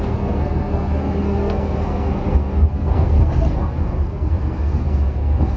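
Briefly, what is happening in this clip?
Charleroi light-rail tram running along the track, heard from inside the driver's cab.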